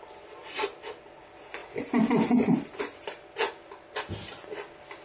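A person chewing a mouthful of pizza, with scattered wet clicks and ticks of the mouth, and a short hummed sound of enjoyment about one and a half seconds in.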